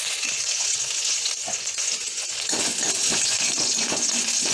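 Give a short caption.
Chopped onion sizzling in hot oil in a metal kadai.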